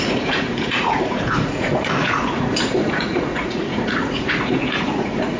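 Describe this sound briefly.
Eating an oyster from the shell: faint wet mouth sounds with scattered small clicks of a fork picking against the shell.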